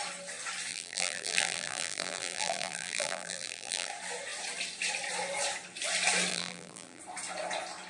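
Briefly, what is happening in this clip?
Water running from a kitchen tap while dishes are washed in the sink.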